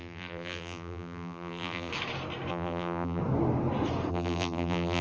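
Paper cutouts rustling and crinkling in the hands as one is pressed onto a wall, in short clusters of crackles. A low steady hum underneath grows louder in the second half.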